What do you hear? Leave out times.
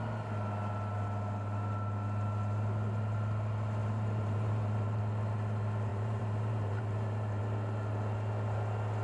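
Komatsu GD505A motor grader's diesel engine running steadily while it grades gravel, a constant low drone.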